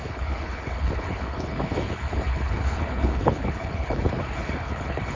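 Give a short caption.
Diesel locomotive of a slow-moving BNSF local freight train, a steady low rumble as it approaches.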